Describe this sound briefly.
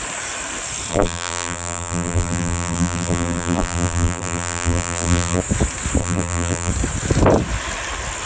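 1976 Cobra Pacific seven-speed mountain bike rolling along an asphalt road.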